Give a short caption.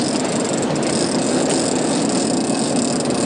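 Sport-fishing boat's engines running steadily under way, a low drone with water rushing past the hull and wind hiss over it.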